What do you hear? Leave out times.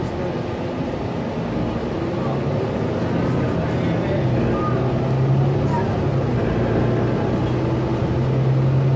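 Gillig BRT clean-diesel transit bus heard from inside the cabin while under way: steady engine and road noise.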